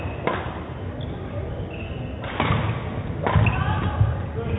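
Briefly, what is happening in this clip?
Badminton racket hitting the shuttlecock during a rally.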